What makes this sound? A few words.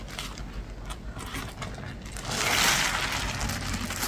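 cleaning paste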